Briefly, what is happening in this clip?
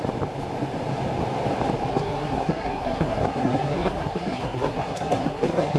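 Passenger train running at speed, heard from inside the carriage: a steady rumble of wheels on rails with frequent small knocks and clicks throughout.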